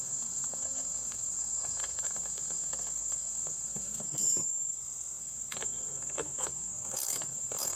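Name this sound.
ratchet wrench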